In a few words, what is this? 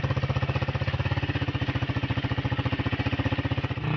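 motorcycle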